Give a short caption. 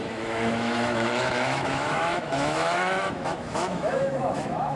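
Several banger-racing car engines running and revving together, their pitches rising and falling as the cars accelerate and slow.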